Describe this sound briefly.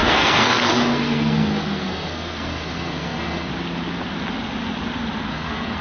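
Lamborghini Aventador LP700-4's V12 with a Capristo exhaust being revved hard, its pitch rising and falling.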